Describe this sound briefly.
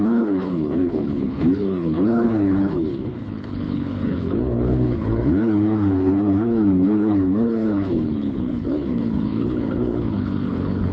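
Motocross dirt bike engine being ridden hard, its pitch climbing and dropping again and again as the throttle opens and shuts and it changes gear. Heard close up, from a camera mounted on the bike.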